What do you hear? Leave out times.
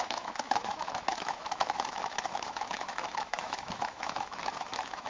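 Many horses' hooves clip-clopping on a tarmac road as a large group of riders walks past at a walk, a steady overlapping clatter.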